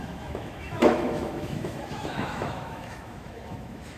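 Hoofbeats of a pony cantering on a sand arena surface, with a sudden loud sound about a second in.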